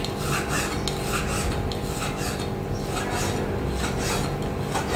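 Kitchen knife cutting raw pork into chunks on a wooden chopping board: faint, irregular scraping cuts, roughly two a second.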